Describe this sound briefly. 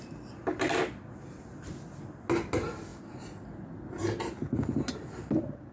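Scissors cutting through stretch net lace fabric on a table: runs of rapid snipping strokes, separated by a few single sharp clicks.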